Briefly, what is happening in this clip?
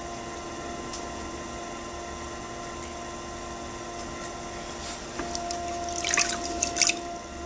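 Electric pottery wheel running with a steady motor hum.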